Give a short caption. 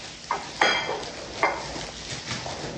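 A small knife sawing through a soft loaf of bread inside its plastic bag, the bag crinkling, with a few sharp clicks and taps of the knife against the plate.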